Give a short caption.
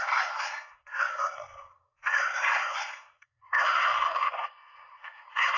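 Domestic turkeys gobbling over and over, about sixteen separate gobbles with short gaps between them, some coming in quick pairs. A faint steady tone runs beneath, heard between the calls.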